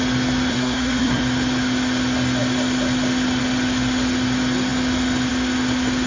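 Steady electrical hum on one low tone over a faint even hiss, from running workbench equipment.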